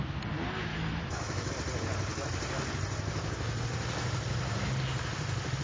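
Single-cylinder Supermono race motorcycle engine running steadily at idle, with voices around it.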